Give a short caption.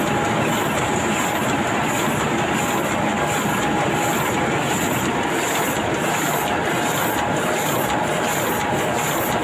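Heidelberg two-colour sheetfed offset press running: a steady mechanical clatter of rollers and sheet handling.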